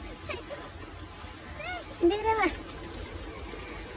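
A person's voice calling out once, about two seconds in, for about half a second, the pitch rising and then falling.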